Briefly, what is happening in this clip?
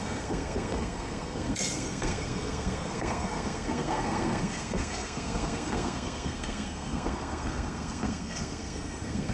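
Train rolling along the track: a steady rumble dotted with clicks and knocks of the wheels over rail joints.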